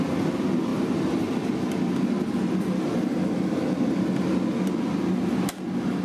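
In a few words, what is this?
mechanical drone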